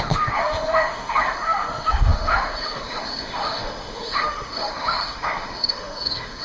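A pack of beagles baying in overlapping, irregular bouts as they run a rabbit's trail: the cry of hounds on the scent.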